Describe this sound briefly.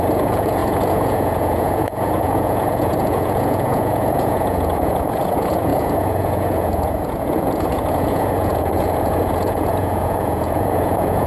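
Motorcycle engine running steadily while riding on a gravel road, mixed with wind rushing over the microphone and tyre noise on the loose surface.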